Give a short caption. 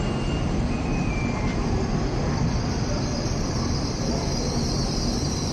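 Shinkansen bullet train rolling slowly into the platform.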